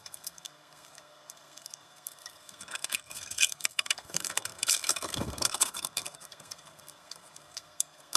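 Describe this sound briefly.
Hand-work on wiring: scattered clicks, rattles and clinks from wires, blue crimp terminals and a crimping tool being handled and squeezed.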